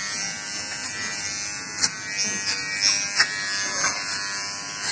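Electric hair trimmer with a comb guard buzzing steadily as it clips short hair. Two sharp clicks stand out, about two seconds in and again about three and a half seconds in.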